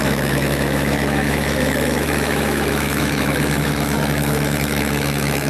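Sonalika and Farmtrac tractors' diesel engines running hard under full load as the two tractors pull against each other, back to back, rear wheels spinning. A steady, unchanging engine drone.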